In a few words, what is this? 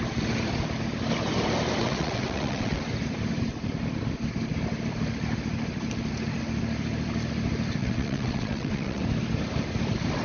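waves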